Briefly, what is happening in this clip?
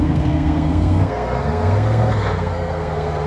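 Ram 1500 TRX's supercharged 6.2-litre V8 running at low speed as the truck crawls over rocks, rising and falling in slow, regular swells. Its tone shifts abruptly several times.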